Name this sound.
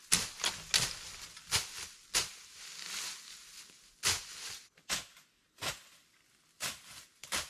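blade strokes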